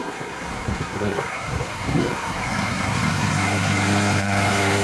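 Irregular low rumble, then a steady motor hum that swells in from about halfway through and eases slightly near the end, like a vehicle engine.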